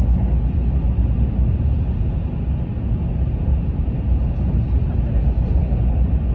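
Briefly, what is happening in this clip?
Steady running rumble inside a moving commuter train as it travels along the track.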